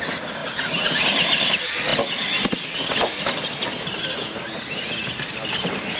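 Two electric RC monster trucks racing over dirt: motors whining as they speed up and ease off, with several knocks as the trucks bang over plastic toy cars and plywood ramps.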